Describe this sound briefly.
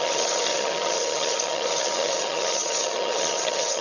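Aillio Bullet R1 coffee roaster's cooling-tray fan running steadily with a faint whine, cooling freshly roasted beans, which rustle as they are stirred in the tray.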